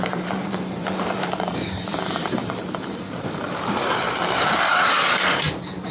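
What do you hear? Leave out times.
Small plastic toy car pushed along the floor by hand, its wheels and gears clicking and rattling.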